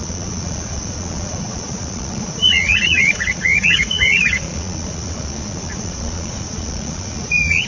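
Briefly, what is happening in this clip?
Pair of streamer-tailed tyrants calling in duet.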